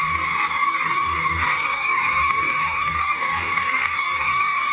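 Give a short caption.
Quadcopter's four brushless motors and propellers whining steadily, heard from on board the craft, the pitch wavering slightly up and down as the motor speeds are adjusted in flight.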